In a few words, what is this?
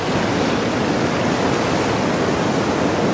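ocean waves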